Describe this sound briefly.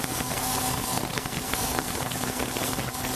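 Multirotor drone's electric motors and propellers humming steadily, close to the microphone.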